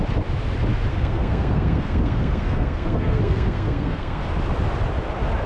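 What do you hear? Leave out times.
Rushing whitewater of river rapids around a canoe, a loud, steady roar of water, with wind buffeting the microphone.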